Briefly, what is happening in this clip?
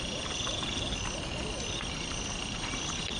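Night insects trilling in evenly repeated high-pitched bursts at several pitches.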